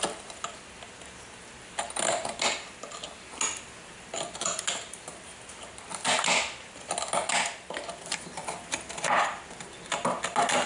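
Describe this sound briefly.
A steel pick prying and scraping thick rust scale off an old iron hammer head. The crust cracks away in irregular clusters of sharp clicks and short scraping strokes.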